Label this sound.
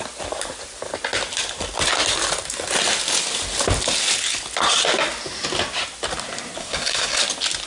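card packs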